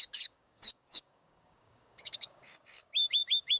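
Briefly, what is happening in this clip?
Brown-chested jungle flycatcher (sikatan rimba dada coklat) singing: clusters of quick, high chirps and whistled notes, repeated again and again with short pauses between.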